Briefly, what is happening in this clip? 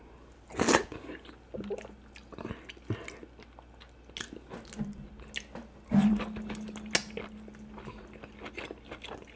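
Close-miked eating: chewing and mouth smacks as fufu dipped in cocoyam soup and chewy cow tripe are eaten by hand, with many scattered sharp clicks and smacks.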